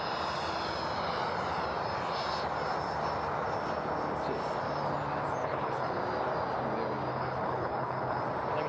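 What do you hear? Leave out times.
Freewing F-18 90 mm electric ducted fan RC jet in flight: a steady high-pitched fan whine over rushing air.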